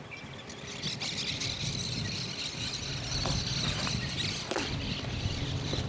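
A single sharp, loud crack of a baseball impact about three-quarters of the way through, with a short ring after it, over a steady high-pitched hum outdoors.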